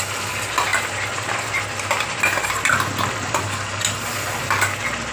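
Chopped onions sizzling in hot mustard oil in a metal kadai as ginger-garlic-chilli paste is scraped in from a steel container. Irregular sharp metal clicks and scrapes come every half second or so.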